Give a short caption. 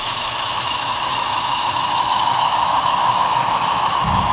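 HO-scale DCC model diesel train running along the layout track, a steady hum and whine that swells as it passes close.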